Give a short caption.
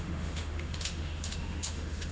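Two people eating noodles from bowls with chopsticks: scattered short clicks and slurps, over a steady low hum.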